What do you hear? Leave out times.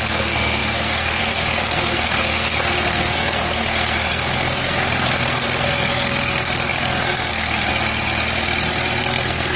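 Allis-Chalmers I40 backhoe loader's four-cylinder gas engine running steadily near idle, its note shifting a few times as the loader bucket is worked up and down.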